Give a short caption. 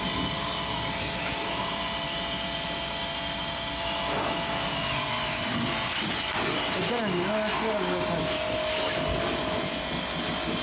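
Pressure washer running steadily with a constant whine, its water jet hissing against a jeep's wheel and bodywork.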